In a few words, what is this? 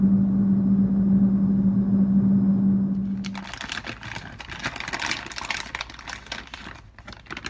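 machine hum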